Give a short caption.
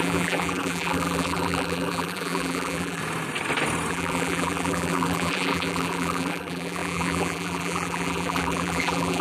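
Diesel engine of a JCB backhoe loader working, its revs rising and falling as the loader lifts logs with its front bucket, with a few sharp knocks along the way.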